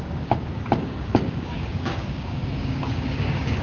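A cleaver or knife chopping on a cutting board: four evenly spaced strikes, about two a second, in the first half, over a steady low rumble of market and traffic noise.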